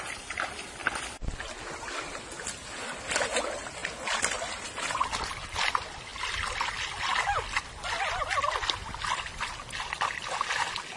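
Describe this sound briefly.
Water splashing, sloshing and trickling as a mosquito net is dragged by hand through a shallow muddy pond, with a few louder thumps.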